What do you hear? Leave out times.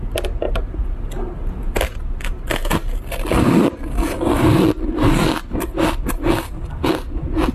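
Close-miked eating-show sounds: crunching, scraping and crackling from a green powder-coated food block as it is handled and bitten.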